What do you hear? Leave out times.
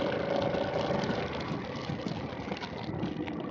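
2017 Triumph Bonneville T100's 900 cc parallel-twin engine running on the move, with wind and road noise.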